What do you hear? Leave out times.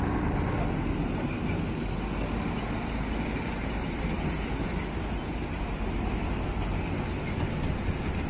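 Heavy diesel trucks pulling lowbed trailers loaded with excavators, their engines running as they roll past, over traffic noise.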